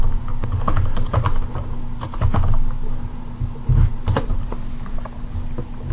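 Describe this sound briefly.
Typing on a computer keyboard.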